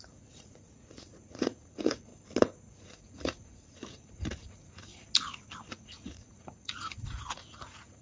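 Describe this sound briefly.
Powdery freezer frost being crunched and chewed, in irregular clusters of sharp crunches with quieter pauses between.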